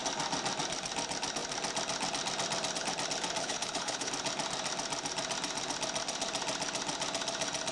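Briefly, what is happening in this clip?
Prototype Atkinson differential model gas engine, with two pistons working in one cylinder and four strokes per crank turn, running steadily at a fast, even beat. It is fed by a bare venturi carburetor with no throttle plate, so it runs at one fixed speed.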